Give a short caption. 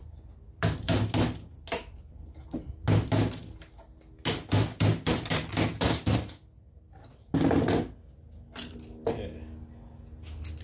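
Short groups of quick, sharp taps, three to five at a time, from a metal hand tool knocking old glazing, paint and broken glass out of a wooden door's pane opening.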